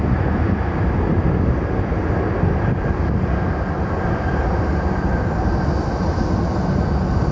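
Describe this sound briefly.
Airbus A330-300's Rolls-Royce Trent 700 jet engines during the landing roll after touchdown: a steady, loud rumble with a thin whine that drifts slowly down in pitch.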